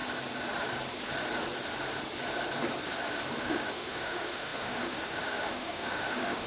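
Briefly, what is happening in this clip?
Steam hissing from a 1955 Reșița-built narrow-gauge steam locomotive.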